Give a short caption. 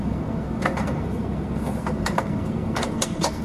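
Metal clicks and knocks from an M3M 12.7 mm heavy machine gun and its helicopter door mount being swung through traverse and elevation, to check that the weapon sits firmly in the cradle. A steady low hum runs underneath.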